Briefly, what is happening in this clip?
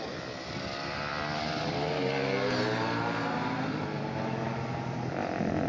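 Small racing motorcycle engines revving up and down through the gears as they lap the circuit.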